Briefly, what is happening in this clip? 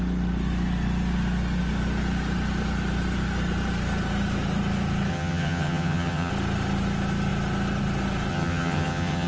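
Yamaha F4 four-stroke single-cylinder outboard motor running steadily, pushing the inflatable boat along under way.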